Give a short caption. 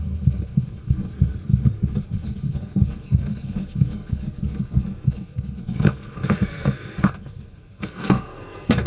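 Screws being driven by hand with a screwdriver into the plastic control handle of an Echo SRM-22GES trimmer: handling rustle with small irregular clicks and scrapes.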